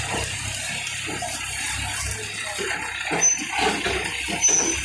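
Diesel engine of a tractor-mounted hydraulic crane running low under a steady hiss while it lifts teak logs. Scattered short knocks and clatters come in the second half.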